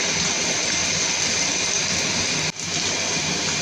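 Boiled potatoes and sliced onions sizzling in hot oil in a frying pan, a steady hiss, with a momentary break near three seconds in.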